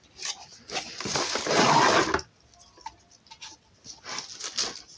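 Rustling and crinkling of items being handled, loudest about two seconds in, followed by a few lighter clicks and rustles.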